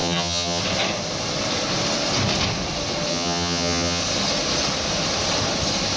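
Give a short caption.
Sany SY215C excavator demolishing concrete: its diesel engine runs under load with a hydraulic hiss, and the bucket knocks, scrapes and crunches through broken concrete and rubble.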